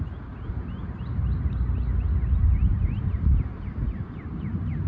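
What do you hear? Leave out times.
Wind rumbling on the microphone.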